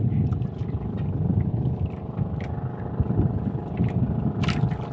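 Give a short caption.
Boat engine running steadily, a dense low rumble with some knocks and rattles over it.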